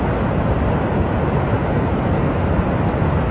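Steady, even roar of Niagara Falls, a deep rush of falling water with no breaks.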